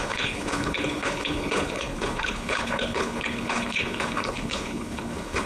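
Chewing a bite of a rolled, sugar-dusted pancake: irregular mouth clicks, a few a second, picked up close to the microphone.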